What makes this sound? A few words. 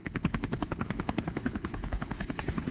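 helicopter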